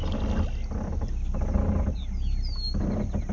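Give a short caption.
Bass boat's outboard motor running at low speed: a low rumble that rises and falls.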